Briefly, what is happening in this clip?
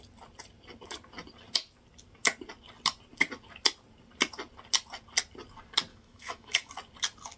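Close-miked mouth sounds of a person eating yam fufu and egusi soup by hand: wet chewing with many small lip smacks and clicks.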